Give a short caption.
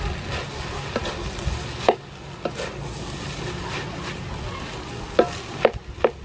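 Fried rice being stirred and tossed in a hot pan with a spatula, sizzling.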